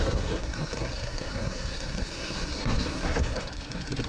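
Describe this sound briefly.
Mountain bike riding down a dry, leaf-covered dirt trail: tyres rolling and crunching over leaves and dirt, with the frame and drivetrain rattling over bumps in irregular surges.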